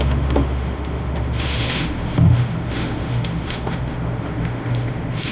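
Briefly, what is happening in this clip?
Hands handling a white plastic TP-Link CPE220 outdoor unit.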